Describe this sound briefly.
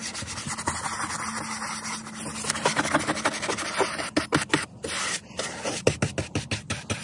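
A small bristle detailing brush scrubbing wet, cleaner-covered car interior plastic trim in quick back-and-forth strokes.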